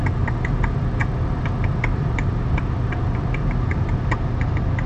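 A quick, irregular run of light clicks, about four or five a second, over a steady low hum.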